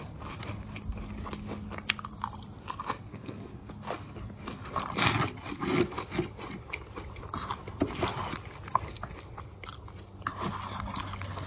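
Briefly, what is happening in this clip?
A person chewing and biting crunchy food right at the microphone, with frequent irregular crunches.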